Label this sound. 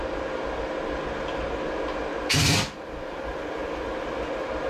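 tool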